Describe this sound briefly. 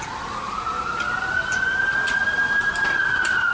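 Emergency vehicle siren wailing.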